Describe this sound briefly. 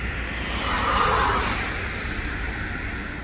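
Street traffic: a car passing.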